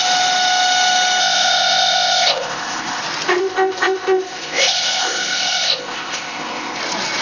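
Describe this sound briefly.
Automated CNC line making Phillips screwdriver bits running.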